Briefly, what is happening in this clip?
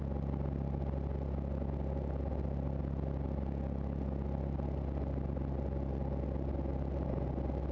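Van's RV-6 light aircraft's piston engine and propeller droning steadily in flight, heard inside the cockpit.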